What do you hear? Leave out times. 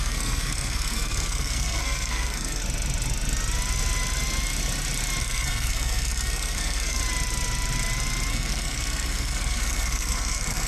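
Command X-8 electric fishing reel's motor whining as it winds line.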